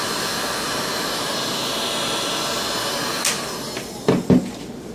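Handheld electric heat gun blowing steadily onto a phone's back glass to soften the adhesive. About three and a half seconds in there is a click, after which the blower winds down, and two short knocks follow near the end.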